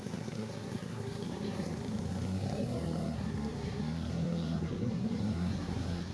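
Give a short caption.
A motor vehicle's engine running and growing steadily louder as it approaches.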